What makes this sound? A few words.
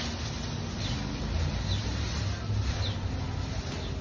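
wind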